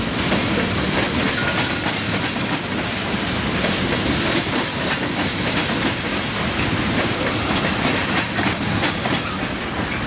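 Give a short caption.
Freight cars rolling past on steel wheels: a steady rumble with the rapid clickety-clack of wheels over rail joints. There are a few short high-pitched wheel squeals.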